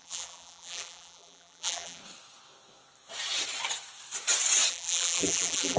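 A plastic bag crinkling and rustling in irregular bursts, a few scattered crackles at first and then a dense, louder run of crinkling over the second half.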